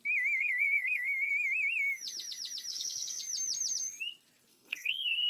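Clay water bird whistle blown in long breaths, the water inside making it warble like birdsong: first a lower warble, then a higher, faster trill, and after a short break another warble near the end.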